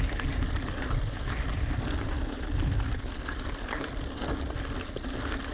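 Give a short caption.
Mountain bike rolling fast down a dirt trail.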